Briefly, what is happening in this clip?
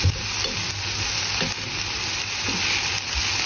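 Fish steaks sizzling steadily in hot oil in a frying pan, with a few light clicks of metal tongs against the pan as the pieces are turned over.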